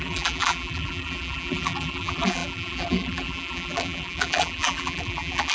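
A 3D printer's stepper motors whine steadily while it prints, with a few sharp clicks and knocks of hard printed plastic parts being handled. The clicks come twice near the start and several times near the end, and they are the loudest sounds.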